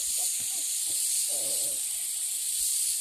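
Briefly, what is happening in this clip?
Steady high-pitched hiss of an insect chorus, with a few faint short knocks and scattered faint sounds beneath it.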